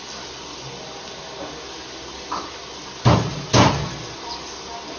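Two sharp knocks in the kitchen, about half a second apart, each ringing on briefly, with a fainter tap a little before them.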